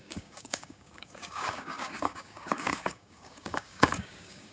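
Collaged paper pages of a thick ring-bound junk journal being handled and turned: soft paper rustling with scattered light taps and clicks.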